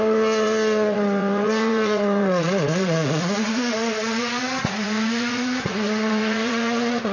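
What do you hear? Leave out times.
2017 World Rally Cars (Ford Fiesta, Citroën C3 and Toyota Yaris WRC), one after another, driven hard through tight bends. Their 1.6-litre turbocharged four-cylinder engines rev up and down with quick gear changes and lifts on corner entry, with some tyre squeal.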